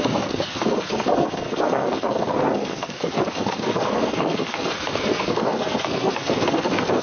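Peerless single-cylinder steam engine running steadily under steam, a fast, even clatter from its moving parts.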